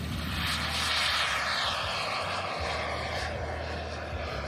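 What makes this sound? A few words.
model jet turbine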